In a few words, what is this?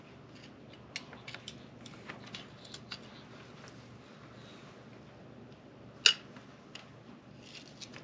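motorcycle chain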